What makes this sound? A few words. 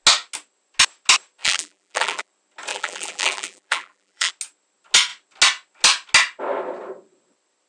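magnetic balls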